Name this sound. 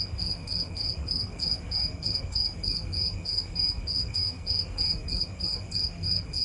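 cricket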